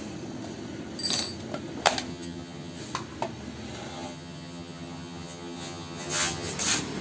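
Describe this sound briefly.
Snap-on plastic lid of a 5 kg paint pail being prised off by hand: a scattering of sharp clicks, snaps and knocks.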